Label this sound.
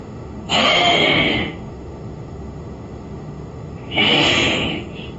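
breathing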